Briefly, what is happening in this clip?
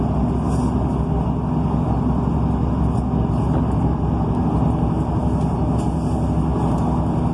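Class 158 diesel multiple unit running at speed, heard from inside the carriage: a steady drone from the underfloor diesel engine with the rumble of wheels on the rails.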